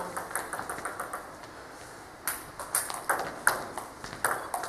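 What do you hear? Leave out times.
Table tennis ball being hit back and forth: sharp clicks off the bats and bounces on the table. Scattered clicks come first.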